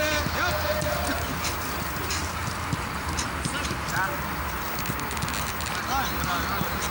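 Footballs being kicked and struck on a grass pitch, a scattered series of sharp thuds during a passing drill, with distant shouts from players.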